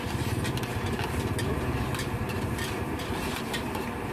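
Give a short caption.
Metal spatula stirring in a steel wok of simmering sauce, clacking and scraping against the pan again and again at an irregular pace, over a steady sizzle and the rush of the gas burner.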